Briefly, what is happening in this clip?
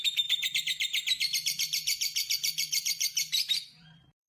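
Fischer's lovebird giving its long 'ngekek' trill.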